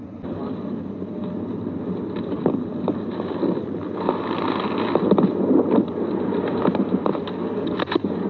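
Helicopter running overhead: a steady low hum under a rushing wind noise that grows louder about half a second in, with scattered knocks from the rope and gear. Near the end come a few sharp cracks of rifle fire.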